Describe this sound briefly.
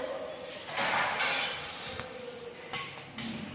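Puris deep-frying in a large kadai of hot oil.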